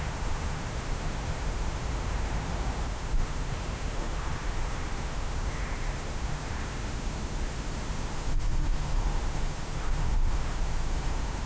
High Altitude Ambience (mixed sample)
Recorded at Cirsten rock, National Park Germany. This is an edited sample of the recording. Namely, I removed a noisy part and united two different parts of the recording. It's interesting at some point how the wind flows gently and playfully at this magnificent high altitude spot.